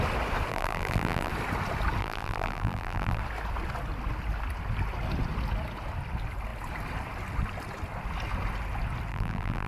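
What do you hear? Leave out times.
Wind buffeting the microphone, with a low irregular rumble, over sea water washing against shore rocks.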